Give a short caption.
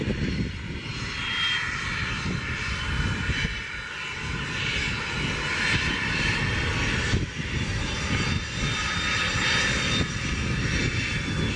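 Twin rear-mounted turbofan engines of a Cessna Citation Excel-type business jet running as it rolls along the runway: a continuous jet whine over a rumble, swelling and easing a little from moment to moment.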